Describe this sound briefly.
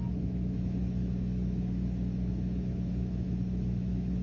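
Turboprop engine and propeller drone heard inside the airliner cabin: a loud, steady low hum with strong fixed tones.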